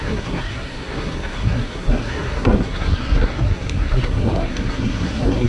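Wind buffeting the microphone as a mountain bike rolls fast down a dirt trail, with irregular knocks and rattles from the bike going over bumps.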